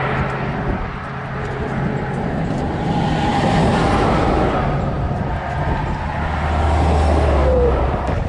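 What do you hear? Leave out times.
Highway traffic passing close by, cars and heavy trucks including a car-carrier: a loud, continuous rush of tyres and engines.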